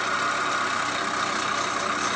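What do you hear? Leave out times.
Jet JWL-1442 wood lathe running while a gouge cuts the spinning yew blank, a steady rasping of the tool on the wood over the lathe's hum.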